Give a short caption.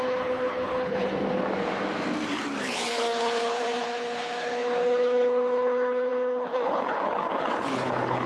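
Zytek V8 engine of the MG-AR1 Furore race car running at steady revs as it passes.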